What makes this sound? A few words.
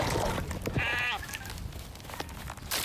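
sheep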